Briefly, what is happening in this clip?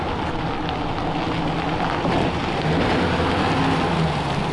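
Chevrolet utility-body work pickup driving past close by on a dusty dirt road: a steady rush of tyre noise on the loose surface.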